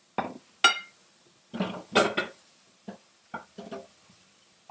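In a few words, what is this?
dishes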